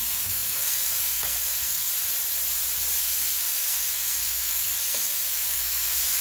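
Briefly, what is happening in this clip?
Grated cauliflower frying in oil in a skillet: a steady sizzle, with the faint sounds of it being stirred and tossed.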